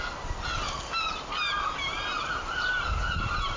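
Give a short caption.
Birds calling over and over, a honking or cawing call repeated many times.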